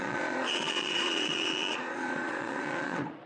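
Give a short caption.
Luxter scroll saw running, its blade cutting a circle out of a small wooden block.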